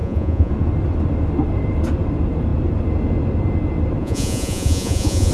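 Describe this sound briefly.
X72500 diesel railcar heard from the driver's cab.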